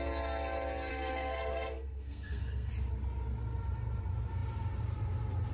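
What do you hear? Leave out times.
Freight train at a grade crossing, led by an EMD SD70ACe diesel locomotive. Its air horn gives the crossing signal.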